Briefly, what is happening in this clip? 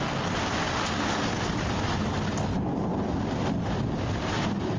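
Steady heavy rain during a thunderstorm, with low rolling thunder.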